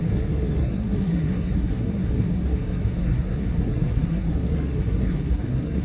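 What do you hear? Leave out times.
Steady in-flight cockpit noise of a Cessna Citation V: the drone of its twin Pratt & Whitney Canada JT15D turbofans mixed with the rush of air over the airframe, carrying a steady low hum.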